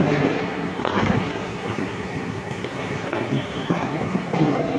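Diwali firecrackers and fireworks going off, with one sharp, loud crack about a second in and several duller bangs scattered through the rest, over a constant noisy background.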